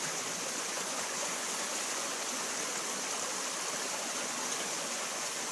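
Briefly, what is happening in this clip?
Shallow rocky stream running over small cascades, a steady rush of water.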